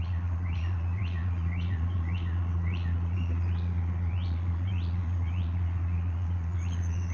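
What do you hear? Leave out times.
A steady low hum throughout.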